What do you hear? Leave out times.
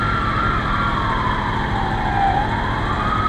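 An emergency vehicle siren wailing.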